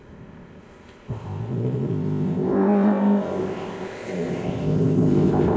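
A sports car's engine starts loud and abrupt about a second in, rises in pitch as it accelerates to a peak a couple of seconds later, then eases off and holds steady as the car drives past close by.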